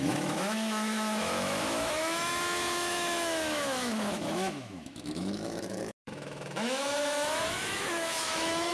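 Drag-racing motorcycle engine revved hard through a rear-tire burnout: the pitch climbs, holds high for a couple of seconds, then falls away. After a brief break about five and a half seconds in, a drag bike's engine revs up again and holds high near the end.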